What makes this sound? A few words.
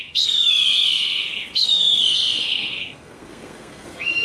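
eagle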